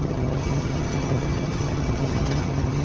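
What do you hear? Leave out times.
Car engine and road noise heard from inside the cabin while driving, a steady low rumble.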